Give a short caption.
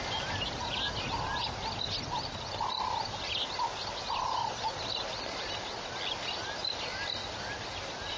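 Animal calls in the bush: many short chirps and whistled notes overlapping.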